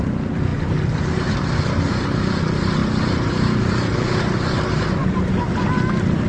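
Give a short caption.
Steady drone of a fishing boat's diesel engine, with wind noise on the microphone and water around the hull.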